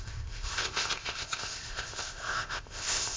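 Paper and cardstock handled by hand: a tag on a journal page flipped down and pages moved, with small crinkles and ticks, then a longer rub of hands sliding over the paper near the end, over a steady low hum.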